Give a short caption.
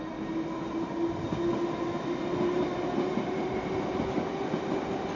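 London Underground train accelerating.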